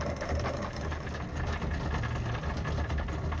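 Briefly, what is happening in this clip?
Electric anchor windlass letting out chain, the chain clattering over the gypsy and down through the locker with a steady motor hum.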